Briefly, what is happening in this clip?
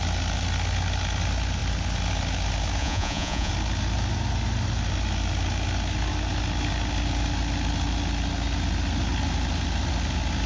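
Antique diesel crawler dozers running steadily while pushing dirt, the nearest a Caterpillar D8, giving a continuous deep engine drone.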